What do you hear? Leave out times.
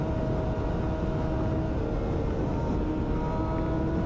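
Yamaha sport bike engine running steadily at highway speed.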